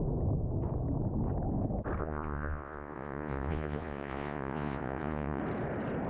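Ocean surf churning and sloshing against a camera held at the water's surface, a heavy low rumble at first. About one and a half seconds in it turns into a brighter, hissing rush of water.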